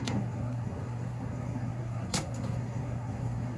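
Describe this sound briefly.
A few faint clicks of a bamboo toothpick being handled where it pins a plant into a vivarium's foam background, over a steady low hum.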